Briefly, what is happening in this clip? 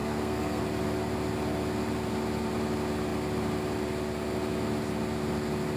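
Single-engine Cessna's piston engine and propeller droning steadily in cruise flight.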